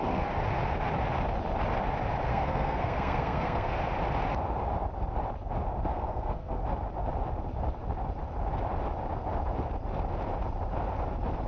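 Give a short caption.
Heavy wind buffeting on the microphone of a Honda CBF600 motorcycle on the move, a steady loud rush.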